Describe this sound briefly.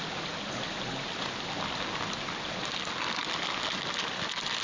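River water flowing steadily.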